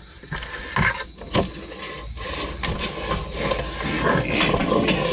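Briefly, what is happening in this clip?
Handling noise of a camera mount being moved and adjusted: separate clicks and knocks.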